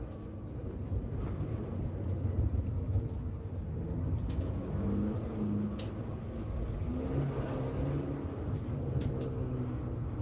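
SEAT Ibiza TDI's turbodiesel engine running under load on track, heard from inside the cabin, its pitch stepping up and down several times over steady road and tyre noise. A few short sharp clicks sound over it.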